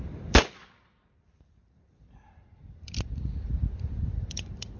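A single gunshot from a .22 LR revolver firing a Federal #12 shotshell, about half a second in. A short silence follows, then a few sharp clicks near the end.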